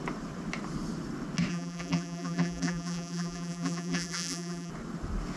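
Irregular light clicks and taps of small toy parts being handled, with one sharper click a little under one and a half seconds in.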